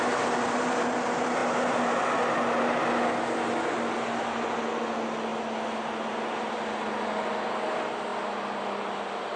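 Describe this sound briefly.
Long freight train carrying road semi-trailers passing on the line, its wagons running over the rails.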